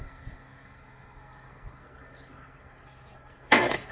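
Tow truck engine idling with a steady low hum. About three and a half seconds in, a loud sudden sound cuts across it and fades over a fraction of a second.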